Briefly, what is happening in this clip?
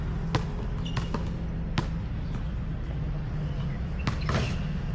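A basketball bouncing on an outdoor asphalt court: a handful of sharp, irregularly spaced bounces over a steady low hum.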